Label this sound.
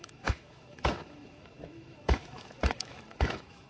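hoe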